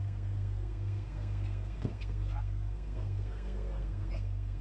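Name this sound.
outboard motor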